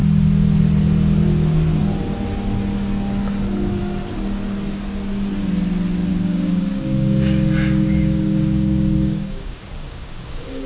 michelau, church, bells and choir
Nearby the church in front of a house where someone does the dishes. The organ sound from inside the church, then the hour bells of the church followed by the distant sound of the church choir and a train passing by on a windy summer morning.
Michelau, Kirche, Glocken und Chor
Bei der Kirche vor einem Haus, wo jemand den Abwasch macht. Die Orgel ertönt aus der Kirche, dann die Stundenglocke, gefolgt von einem entfernten Laut des Kirchenchors. Ein Zug fährt vorbei an einem windigen Sommermorgen.
Michelau, église, cloches
A proximité de l’église devant une maison où quelqu’un fait la vaisselle. Le son de l’orgue en provenance de l’église, puis le carillon de l’église de l’heure juste suivi du bruit distant de la chorale paroissiale et un train qui passe, sur fond de matin d’été venteux.
Project - Klangraum Our - topographic field recordings, sound objects and social ambiences
Bourscheid, Luxembourg